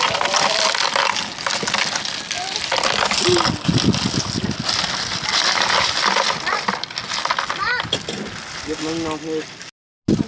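Ice chunks clinking and knocking against each other and against beer cans in a plastic bucket as more ice is tipped in from a plastic bag: a rapid, irregular run of small clicks and cracks.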